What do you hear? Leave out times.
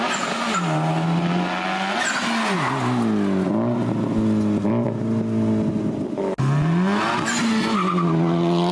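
Honda FK8 Civic Type-R's turbocharged 2.0-litre four-cylinder through a valvetronic catback exhaust with catless downpipes, accelerating hard in repeated pulls: the exhaust note climbs in pitch and drops suddenly at each upshift, over and over. A few sharp cracks sound along the way.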